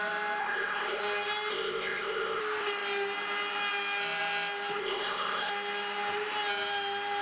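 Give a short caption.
Handheld rotary tool running at high speed in a homemade 3D router jig, its bit routing a square hole through birch plywood: a steady motor whine whose pitch wavers as the bit cuts.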